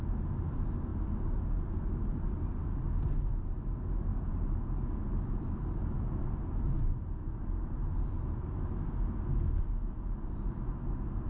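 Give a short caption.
Steady cabin noise of a BMW X3 M40i cruising at freeway speed: a constant low rumble of road and tyre noise with the drone of its turbocharged inline-six underneath.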